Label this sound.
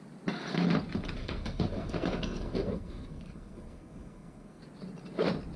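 metal parts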